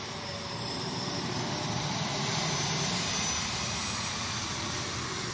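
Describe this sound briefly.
Military jet engines at taxi power. First an F-15J Eagle's engines with a steady high whine.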